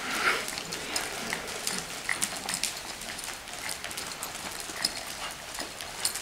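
American Quarter Horse gelding walking on the dirt footing of an indoor arena: faint, irregular hoofbeats with scattered light clicks.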